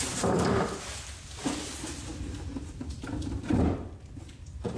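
Pioneer CT-1280WR cassette deck being set down and shifted on a wooden workbench: a few bumps and scrapes, the loudest about four seconds in, with packing material rustling at the start.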